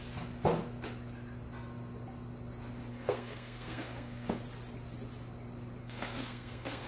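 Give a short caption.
Scattered knocks, taps and rustles as the smoker's metal parts and white styrofoam packing are handled and pulled out of the box.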